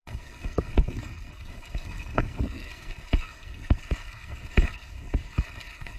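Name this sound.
water lapping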